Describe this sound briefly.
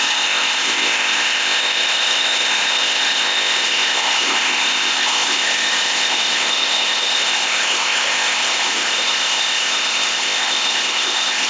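Hand-held hair dryer blowing on wet watercolour paper.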